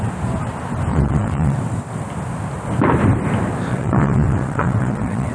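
Sharp rifle reports over a low rumble: one about two and a half seconds in, another a second later, a fainter one after that, and the loudest just at the end.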